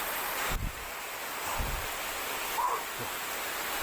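Heavy rain falling, a steady hiss, with four short low thumps on the microphone.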